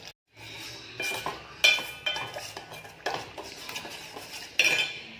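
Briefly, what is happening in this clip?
A steel spoon stirring thick sauce in a stainless steel pot, clinking and ringing against the pot's sides about half a dozen times.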